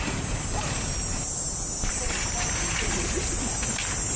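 Insects, crickets or cicadas, shrilling steadily on one high pitch, growing louder about halfway through, with a sharp click near the end.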